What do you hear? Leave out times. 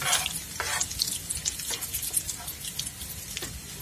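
Washing at a kitchen sink: splashing water in uneven spurts, with a few sharp knocks and clinks.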